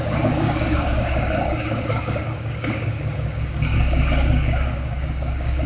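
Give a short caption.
Boat engine running steadily under the hiss of wind and water.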